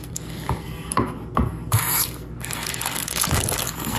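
Scissors cutting open the cellophane wrapper of a trading-card rack pack: a few sharp snips in the first two seconds, then a brief crinkle of the plastic.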